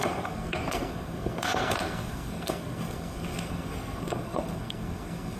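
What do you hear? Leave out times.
Irregular sharp metal clicks and knocks from a grease-bucket bearing packer being worked by hand to pack a trailer wheel bearing with grease.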